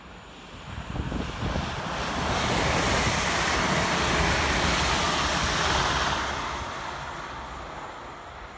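London Northwestern Railway Class 350 electric multiple unit passing at speed: the rushing rumble of wheels on rail swells for a couple of seconds, holds loudest as the carriages go by, then fades away.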